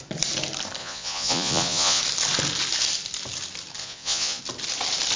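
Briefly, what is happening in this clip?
Plastic wrapping on a small cardboard trading-card box crinkling and tearing as it is slit and stripped off, mixed with light taps and scrapes of cardboard as the box flap is opened.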